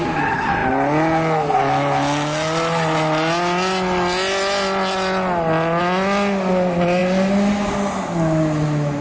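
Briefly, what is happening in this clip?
Toyota 86 drifting.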